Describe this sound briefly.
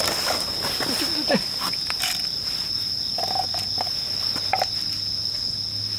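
Crickets trilling steadily in one high, unbroken tone.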